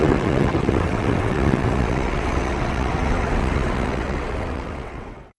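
Wind rushing over the microphone with road noise from a moving car, a steady rumble that fades out about five seconds in.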